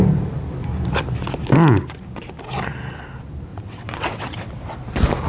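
A couple of brief, low vocal sounds from people at a desk, with faint taps and rustles of cards and paper being handled.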